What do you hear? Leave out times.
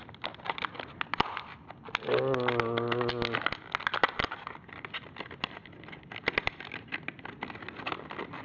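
Crinkling and crackling of a clear plastic bag being handled to get a DPD reagent bottle out, a steady run of small sharp clicks.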